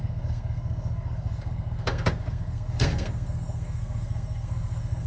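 Ram pickup truck idling steadily, with two clunks from the tailgate being unlatched and dropped open, about two and three seconds in.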